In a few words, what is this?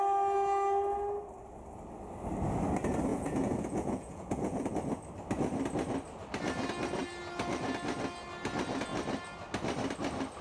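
passing train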